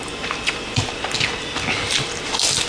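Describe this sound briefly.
Crispy karaage (Japanese fried chicken) being bitten and chewed close to the microphone: scattered short crunches and crackles.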